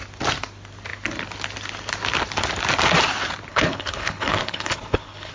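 Crinkling and rustling of a clear plastic sleeve holding a cross-stitch chart as it is handled, with a single sharp tap about three and a half seconds in.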